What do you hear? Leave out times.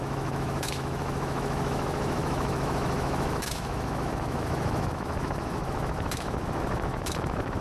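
Helicopter running steadily overhead.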